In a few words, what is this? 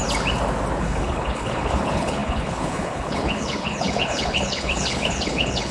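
bird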